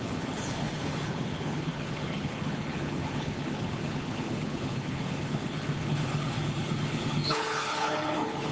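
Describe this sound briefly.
Diesel-hauled passenger train passing through the station: a steady low engine drone.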